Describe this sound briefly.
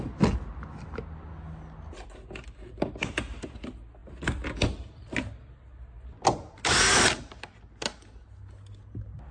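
Interior strip-down of a Volkswagen Caddy: a long run of sharp clicks, knocks and plastic clacks as hand tools loosen a seat-belt anchor bolt and pry plastic trim panels off their clips.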